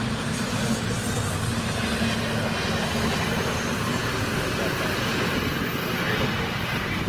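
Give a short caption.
Florida East Coast Railway intermodal freight train rolling past close by: a steady, loud noise of steel wheels running on the rails under container and trailer cars.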